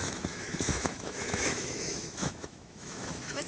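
Footsteps in snow, an uneven series of short steps, with faint voices in the background.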